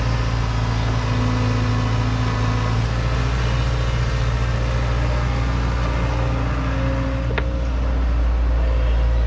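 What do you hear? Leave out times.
Excavator's diesel engine running steadily under load.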